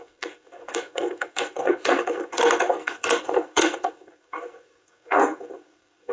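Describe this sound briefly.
A steel threaded insert being screwed by hand into a hardwood block: a run of short, irregular scraping sounds as its threads cut into the wood.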